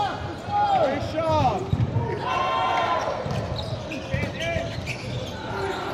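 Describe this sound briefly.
Indoor volleyball rally in a large, echoing sports hall: the ball being struck and thudding.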